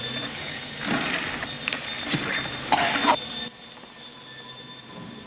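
A machine running with a steady high whine under strained, groaning sounds, which cut off sharply about two-thirds of the way through, leaving a quieter steady hum of the processing hall.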